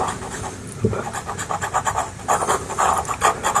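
Pastel pencil scratching on pastel paper: a Faber-Castell Pitt pencil shading in short, soft strokes, a little over one a second.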